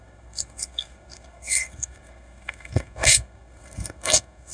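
Glitter slime being folded and squeezed by hand, giving a series of short crackles and pops: a few faint ones at first, then louder ones from about three seconds in.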